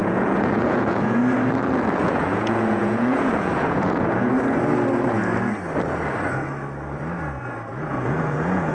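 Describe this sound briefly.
1100T snowmobile engine revving up and down over and over as the throttle is worked under load in deep snow.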